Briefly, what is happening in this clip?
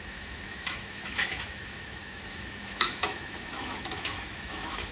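Vadai deep-frying in hot oil in a metal kadai, a steady soft sizzle, with a wire spider skimmer clinking against the pan several times as the fritters are turned.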